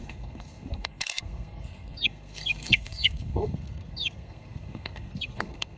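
Young chicken chick peeping: a series of short, high peeps that each fall sharply in pitch, about six in all, several in quick succession in the middle.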